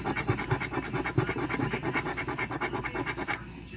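A coin scratching the coating off a paper scratch-off lottery ticket in quick, even back-and-forth strokes, several a second, stopping shortly before the end.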